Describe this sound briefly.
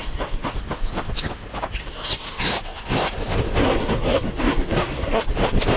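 Close-miked crunching of thin, dry round crisps being bitten and chewed, a dense rapid crackle, mixed with crinkling of the plastic bag as more crisps are picked out.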